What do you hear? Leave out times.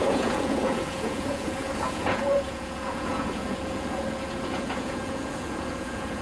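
Diesel locomotive engine running steadily at idle in a rail yard.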